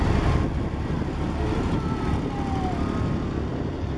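Ford 4000 tractor engine running slowly as the tractor drives past, loudest at first and fading as it moves away.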